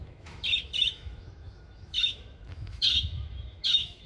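Pet budgerigars chirping: short, sharp, high chirps about once a second, with a quick double chirp near the start.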